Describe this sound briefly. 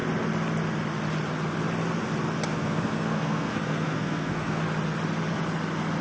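An engine running with a steady low drone under a constant rush of waves, surf and wind noise.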